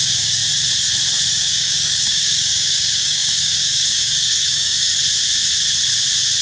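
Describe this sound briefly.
Dense, steady chorus of insects: a high shrill drone that holds at an even level without a break.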